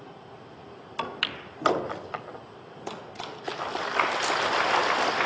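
A cue tip strikes the cue ball about a second in, followed by sharp clicks and knocks of pool balls as the 7 ball is potted. From about three and a half seconds in, the audience applauds steadily.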